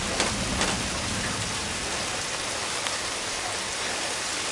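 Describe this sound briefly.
Steady thunderstorm rain hissing down, with a few louder drops clicking close by.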